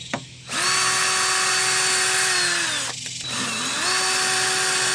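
Cordless power driver with a Torx bit backing the screws out of a transom-mounted fishing-sonar transducer. The motor whines steadily, winds down about three seconds in, then spins up and runs again.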